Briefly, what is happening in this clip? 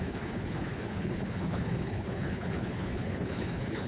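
Steady rushing noise of river current with wind buffeting the microphone, plus a few faint clicks.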